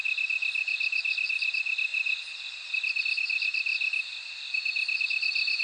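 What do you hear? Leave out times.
Bell crickets singing.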